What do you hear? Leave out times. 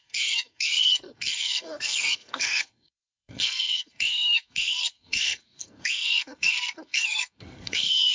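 Rat distress call from the FoxPro 'Vermin' predator call.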